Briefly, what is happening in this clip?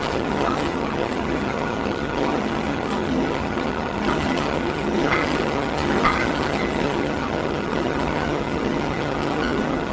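JR Kyushu 713 series AC electric multiple unit running at a steady speed: a continuous hum of motor and running gear over wheel-on-rail noise.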